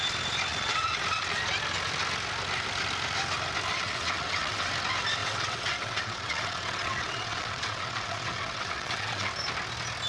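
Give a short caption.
Fordson Major County crawler tractor's engine running steadily under load as it pulls a plough.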